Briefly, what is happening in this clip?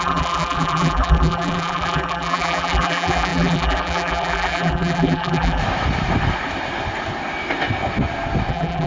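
Indian Railways WAG-7 electric locomotive sounding its air horn.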